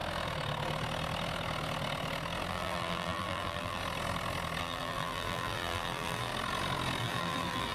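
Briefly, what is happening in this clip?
Tractor diesel engine running steadily under load while pulling a plough through frozen, snow-covered soil, its pitch rising and dipping slightly as the load changes.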